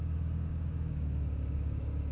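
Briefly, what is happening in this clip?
Ford 7.3L Power Stroke turbo diesel V8 running steadily, heard from inside the truck's cab.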